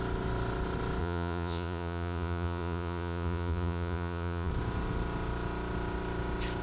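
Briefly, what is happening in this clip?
Air compressor running steadily, its motor and pump giving a constant mechanical drone.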